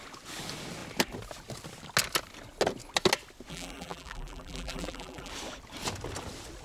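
Fishing tackle handled in an inflatable boat: a plastic lure box and spinning rod clatter, giving several sharp clicks and knocks between about a half and three seconds in, with rubbing and rustling around them.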